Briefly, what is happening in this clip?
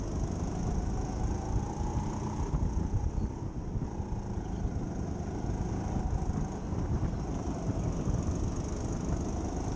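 Racing kart's motor running flat out around an indoor track, its whine climbing and falling repeatedly as the kart speeds up and slows, over a steady rumble from the chassis and tyres.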